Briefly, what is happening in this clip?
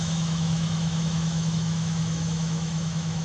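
Boeing 737-800's CFM56 jet engines running steadily at low power as the airliner taxis and turns on the runway: a steady drone with a low hum and a faint high whine.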